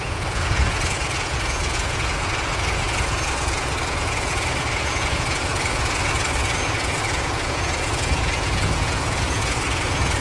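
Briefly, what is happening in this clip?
Romanian Electroputere LDE 2100 (class 060-DA) diesel-electric locomotive with its Sulzer diesel running, rolling slowly as it shunts a heavy coal train.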